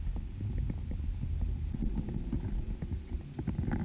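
Underwater sound from a camera in a waterproof housing on a lake dive line: a muffled low rumble with scattered clicks and taps, the sharpest about two seconds in and just before the end.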